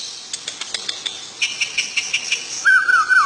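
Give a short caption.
Thick-knee (karawan) calling with loud whistles.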